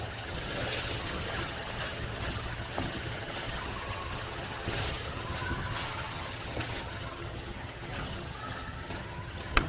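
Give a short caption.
Cauliflower and green peas sizzling in oil in a clay pot while a spatula stirs and scrapes through them, mixing in the ground spices.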